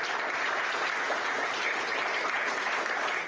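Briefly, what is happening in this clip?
Audience applauding steadily, many hands clapping together at the close of a talk.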